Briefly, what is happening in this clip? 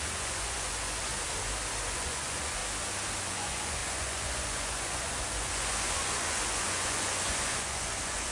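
Steady rushing water, an even wash of noise like a waterfall or heavy rain.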